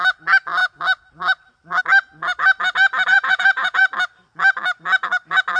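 Canada goose call blown by hand: a string of short, sharp clucks that speeds up into a fast rolling run in the middle, then slows again. A double cluck is worked in, imitating a gander and a goose calling in alternation.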